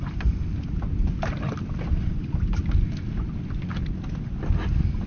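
Wind rumbling on the microphone, with scattered short clicks and rustles of a fishing net being hauled and handled at the side of a boat.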